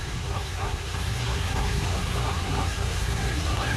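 Water rushing steadily out of an evaporative condenser tower's basin through its opened drain valve: an even hiss over a low rumble. Faint voices sound in the background.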